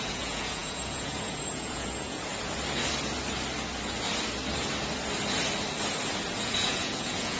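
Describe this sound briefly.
Automatic steel mesh welding line running: a steady machinery din with a low hum.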